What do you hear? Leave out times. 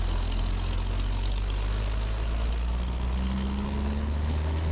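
Heavy diesel concrete mixer trucks driving past, an engine rising in pitch in steps as it pulls away through the gears, with a louder close pass a little after the midpoint.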